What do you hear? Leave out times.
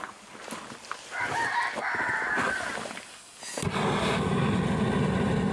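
Propane turkey-fryer burner being lit under a pot of maple sap.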